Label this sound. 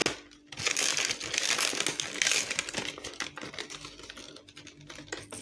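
cardboard box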